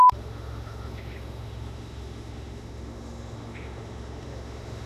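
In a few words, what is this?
test tone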